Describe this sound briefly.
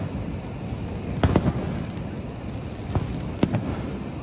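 Aerial fireworks shells bursting overhead.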